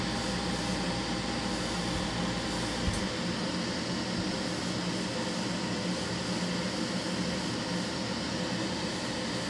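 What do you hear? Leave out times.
Spray booth extractor fan and airbrush compressor running, a steady loud rush of air.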